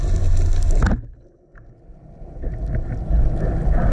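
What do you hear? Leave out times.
Steady underwater rumble and hiss picked up by a camera mounted on a wooden speargun.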